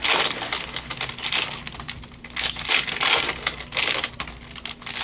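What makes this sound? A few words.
card pack wrapper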